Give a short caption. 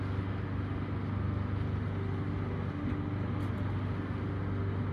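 Steady low droning hum of an idling motor vehicle engine, holding one pitch throughout, over general street noise.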